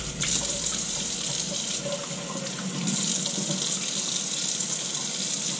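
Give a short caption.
Tap water running into a sink while leftover shaving lather is rinsed off the face with splashing hands.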